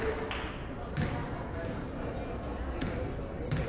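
A basketball bouncing twice on a hardwood gym floor, about a second in and again near the end, over a murmur of crowd voices.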